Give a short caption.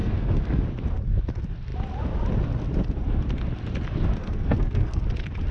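Wind buffeting the microphone of a camera carried on a galloping horse, over the horse's hoofbeats on a dirt track as a rapid run of thuds.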